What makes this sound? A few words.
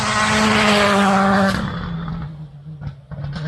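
rally car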